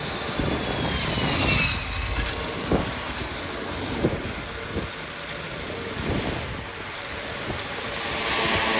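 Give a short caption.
Wind buffeting the microphone over road rumble while riding an electric scooter, with bumps from the road surface.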